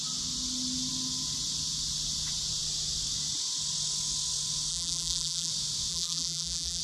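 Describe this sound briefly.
Steady high-pitched buzzing of a summer cicada chorus.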